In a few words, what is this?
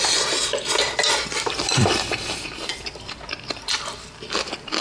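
cutlery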